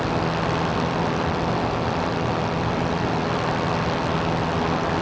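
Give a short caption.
CGS Hawk ultralight's engine and propeller running steadily in flight, a constant drone with a rush of wind over it.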